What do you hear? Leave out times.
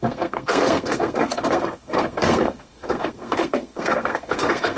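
Workbench handling sounds.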